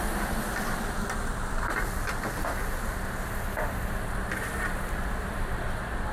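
Steady kitchen background hum and hiss, with a few light clicks and scrapes of metal tongs picking up pulled pork from a metal pan.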